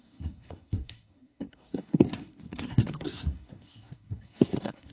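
Irregular knocks, thumps and rustling of handling noise as the phone recording is grabbed and jostled by a child up close.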